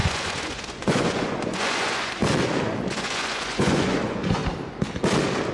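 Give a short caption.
Fireworks display.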